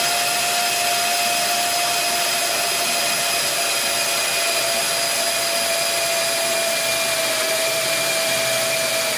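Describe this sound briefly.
Hand-held power drill boring down into a turned wooden chair part, its motor whine steady and slowly sinking in pitch.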